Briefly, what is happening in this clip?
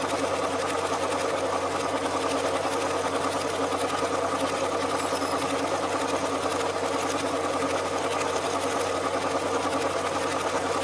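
Cine film projector running, a steady mechanical whirr with a constant hum that starts abruptly and eases slightly later on.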